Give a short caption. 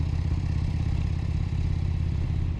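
Indian Thunder Stroke 111 V-twin on a 2015 Indian Chief Vintage running under way through Rush Racing slip-on exhausts, heard from the handlebars. The engine note rises and falls with the throttle several times, with short drops in pitch and level as the rider rolls off.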